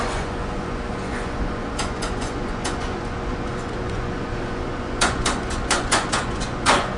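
Light clicks and taps, then a quick run of sharp clinks near the end, as metal pie pans are handled on a stainless steel counter while pie crusts are crimped and trimmed by hand. Under them is a steady background hum.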